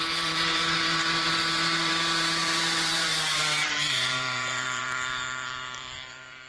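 A motor vehicle passing close by: a steady engine tone with a loud rushing hiss that starts suddenly, drops in pitch about three and a half seconds in as it goes past, then fades away.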